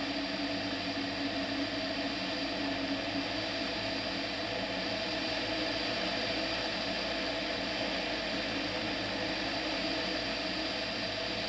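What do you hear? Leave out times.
Tetras ultralight aircraft's engine and propeller running steadily in flight, a constant drone with a hiss of rushing air, recorded close to the propeller on the outside of the airframe.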